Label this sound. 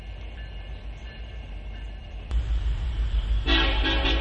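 train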